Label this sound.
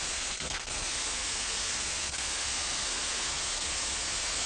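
static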